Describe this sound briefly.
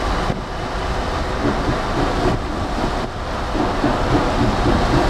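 Gravel pouring from an open clamshell grab into a hopper.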